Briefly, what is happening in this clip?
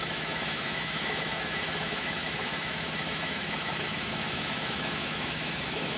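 Dry coffee hulling machine with blower running steadily while hulling green coffee beans, driven by a small petrol engine; an even, unchanging machine noise.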